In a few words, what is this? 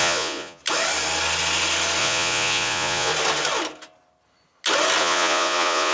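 winch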